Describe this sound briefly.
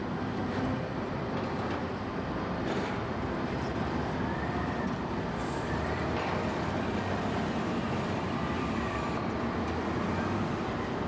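Diesel engine of a wheel loader with a log grapple, running steadily under load as it lifts a bundle of logs off a timber trailer.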